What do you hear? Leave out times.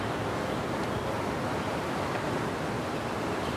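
Windy outdoor ambience: a steady, even hiss of wind noise, recorded through a Zoom H2N with a furry dead-cat windscreen and low-cut filter.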